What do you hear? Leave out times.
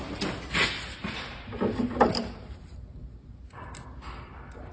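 Snap ring and snap ring pliers being picked up and handled over a steel workbench.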